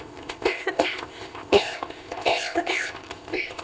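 A woman coughing repeatedly, about six short, loud coughs spread over a few seconds.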